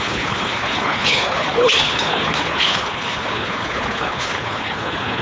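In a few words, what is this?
street ambience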